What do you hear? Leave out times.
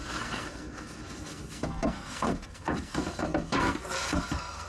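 Hand tools and metal parts clicking, knocking and rattling as a truck starter is bolted and wired back in.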